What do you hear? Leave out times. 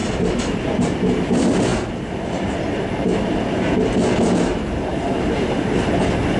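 Suburban train running on the track, heard from inside its vestibule: a steady running noise with irregular sharp clacks from the wheels on the rails.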